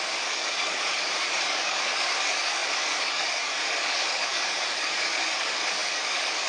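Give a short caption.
Truck-mounted ice crusher and blower running, a loud, even rushing noise as crushed ice is blown through a pipe into a fishing boat's hold.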